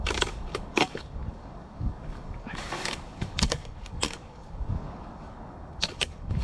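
Scattered sharp clicks, snaps and knocks with rustling leaves, from sycamore branch wood and twigs being handled and pulled through the canopy.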